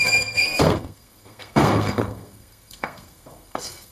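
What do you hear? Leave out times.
A wooden plank door swinging.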